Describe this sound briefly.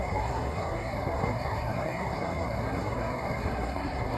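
Homemade metal-melting furnace running at full fire while melting aluminum scrap: the burner and flames make a loud, steady rushing noise that never lets up.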